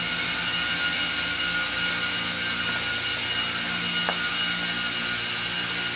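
Steady drone of textile mill machinery: a constant high hiss over a low hum with faint steady tones, unchanging throughout.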